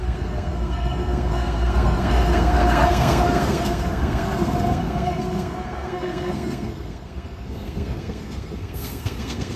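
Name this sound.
freight train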